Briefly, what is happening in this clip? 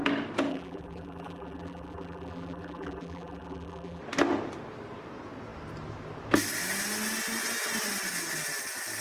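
Panasonic MX-AC300 mixer grinder dry-grinding roasted mustard seeds, ajwain and fenugreek into a coarse powder.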